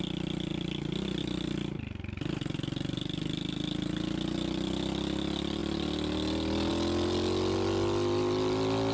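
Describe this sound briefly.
Lifan 125cc pit bike's single-cylinder four-stroke engine revving under way, its pitch climbing and dropping repeatedly as the throttle and gears change.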